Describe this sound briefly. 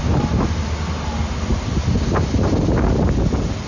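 Steady low rumble of a moving tour bus and the city traffic around it, heard from the bus's open top deck.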